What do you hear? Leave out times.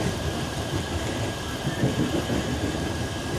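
Steady rumble of an electric commuter train heard from inside the carriage as it rolls slowly over station tracks, with wheels clattering faintly on the rails.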